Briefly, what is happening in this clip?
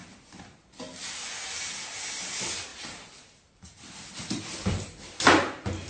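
A cardboard box being torn open and a PC cabinet in a plastic bag and foam end caps being pulled out of it: a run of irregular cardboard scrapes, rustles and knocks.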